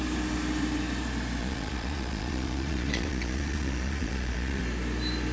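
An engine running steadily at an even speed, a low drone with a held hum above it, and a faint click a little past two and a half seconds in.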